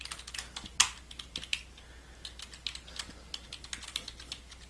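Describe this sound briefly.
Computer keyboard typing: quick, irregular keystrokes as a couple of sentences are typed out, over a faint steady low hum.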